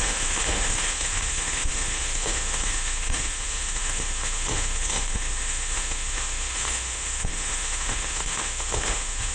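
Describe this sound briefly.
Sliced onions sizzling in hot olive oil in a pan: a steady hiss with many sharp crackles and pops, and a spatula stirring and scraping through them.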